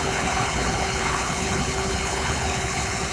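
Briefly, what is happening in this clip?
Small quadcopter drone's propellers running with a steady multi-tone whine.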